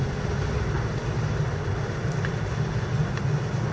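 Steady low hum of a building's air-conditioning, with a couple of faint ticks.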